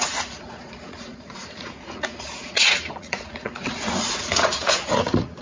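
Soft paper rustling as the page of a picture book is turned, with swishes about two and a half seconds in and again near the end.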